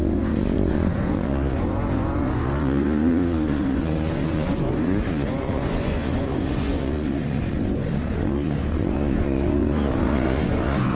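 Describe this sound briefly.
Motocross bike engine heard from on the bike, revving up and dropping back over and over as the rider accelerates and backs off through a rutted sand track.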